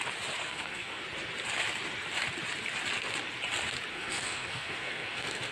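Steady rushing hiss of a waterfall, with scattered rustles and a couple of sharp clicks about three and a half seconds in.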